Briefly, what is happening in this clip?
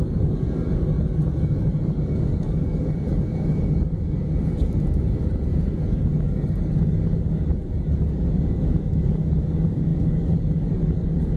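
McDonnell Douglas MD-88 heard from the cabin on its takeoff roll: the rear-mounted Pratt & Whitney JT8D turbofans at takeoff power, a loud steady low drone with a held hum, over the rumble of the wheels on the runway.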